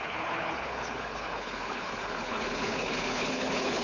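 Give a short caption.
DB V 100-class diesel-hydraulic locomotive hauling a passenger train.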